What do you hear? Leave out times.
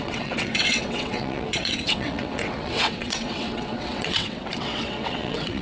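Metal fork clinking and scraping against a plate while twirling and picking up noodles: a handful of scattered sharp clicks.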